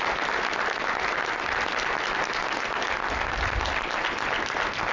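Audience applauding steadily: a dense clatter of many hands clapping.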